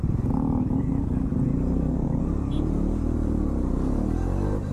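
Motorcycle engine running while the bike rides through traffic. The note climbs as it pulls away and then drops near the end as it eases off.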